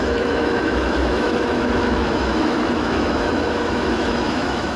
Sound effects > Vehicles
tram-samsung-6
tram, vehicle, outside